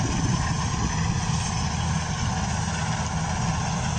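Kubota DC-93 rice combine harvester running at work, a steady machinery drone with faint high whines over it.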